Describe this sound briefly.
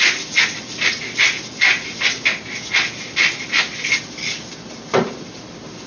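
Hand salt grinder twisted over a pan of onions.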